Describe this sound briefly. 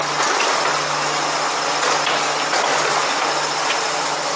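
Truck-mounted ladder lift raising its loaded platform up the ladder rails.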